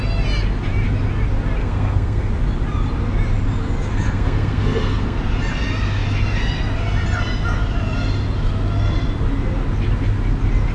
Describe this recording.
kittiwakes at the grand hotel ... kittiwake colony on the ledges and window sills at the back of the hotel ... SASS to Zoom H5 ... bird calls from herring gull ... jackdaw ... blue tit ... goldfinch ... background noise ... air conditioning ... traffic ... the scarborough cliff tramway ... voices ... a dog arrived at one point ... 20:12 two birds continue their squabble from a ledge and spiral down through the air ...